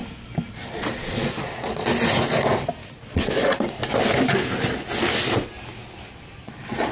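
Cardboard shipping box being handled and turned over: scattered rustles, scrapes and small knocks of cardboard, with a quiet gap a little after the middle.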